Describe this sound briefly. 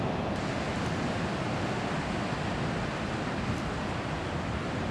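Large ocean waves breaking, a steady rushing surf noise that carries on without a break.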